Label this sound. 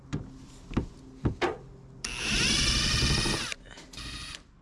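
impact driver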